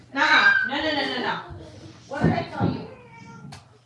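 A young child's wordless vocalizing: two drawn-out, whiny calls, the first about a second and a half long and the second shorter, about two seconds in.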